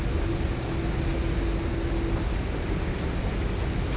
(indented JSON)
{
  "title": "Mine Nástup Tušimice - Spořice, Czech Republic - Brown Coal KU 300 S Excavator at the location.",
  "date": "2012-08-23 11:24:00",
  "description": "Sound environment in the brown coal mine Nástup near Tušimice Power Plant. The mine uses for stripping operations KU 800, SRs 1500 Series TC2 and SChRs excavators. The stripped soil is transported by long haul 1800 mm wide conveyor belt to dumping machines of the same series. Coal in the open cast mine is extracted by KU 300 S and KU 800 N Series TC1 excavators.",
  "latitude": "50.41",
  "longitude": "13.35",
  "altitude": "293",
  "timezone": "Europe/Prague"
}